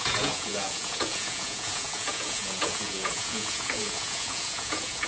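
Diced bacon sizzling in a stainless steel skillet while a wooden spoon stirs it, with a steady hiss and several short knocks of the spoon against the pan.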